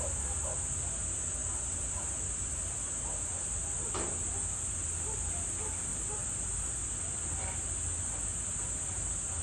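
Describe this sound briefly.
Steady, high-pitched chorus of insects, over a low steady rumble.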